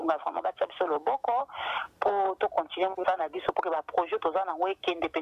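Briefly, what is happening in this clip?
Continuous speech heard over a telephone line, with a thin, narrow sound.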